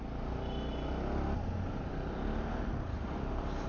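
A road vehicle's engine and road noise, a steady low rumble that grows gradually louder.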